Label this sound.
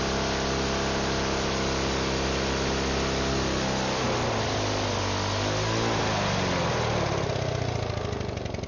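small engine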